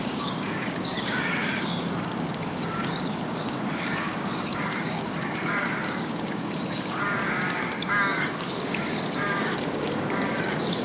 I got the ferry from Falmouth to St Maws in a stiff westerly wind, but on landing and only after a short walk I came across a lovely sheltered valley with a large Rookery in it. A small stream ran down the valley along side a small playground, and in the oak trees above were the young rooks in their nests. Sony M10 built-in mics.